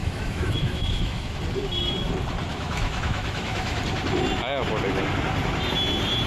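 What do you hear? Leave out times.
Steady rumble of road traffic.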